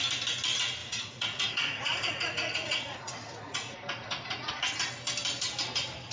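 Metal spatulas clacking and scraping on a steel teppanyaki griddle in quick, repeated strikes as fried rice and vegetables are chopped and turned.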